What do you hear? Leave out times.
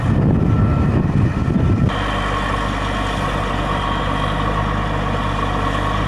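A heavy tractor-type engine running steadily.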